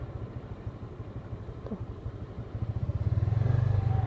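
Motorcycle engine running, a low pulsing note that drops off at first and picks up again about three seconds in.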